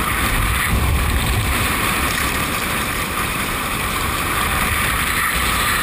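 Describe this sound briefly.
Steady rush of river water around a kayak on a river running high at about 4000 cfs.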